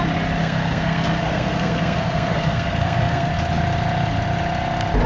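Tourist road train's engine idling steadily, a low hum with a thin steady whine over it. Near the end the sound cuts abruptly to a much louder outdoor rumble.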